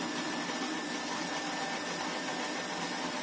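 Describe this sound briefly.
Kenwood Prospero food processor motor running with the grating disc, shredding beetroot fed down the feed tube.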